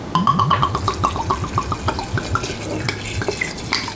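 Grain alcohol glugging out of a bottle neck into a glass jar of lemon peels: a quick run of gurgles, about eight a second, that thins out toward the end. A single light knock comes near the end.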